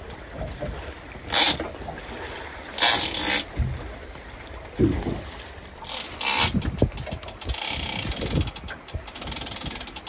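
Fishing reel clicking and whirring in several short bursts, the reel working against a heavy flapper skate being played up off the bottom.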